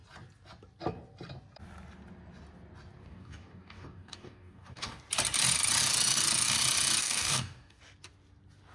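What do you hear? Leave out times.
Light clicks and rubbing as the brake caliper is handled into place on the hub.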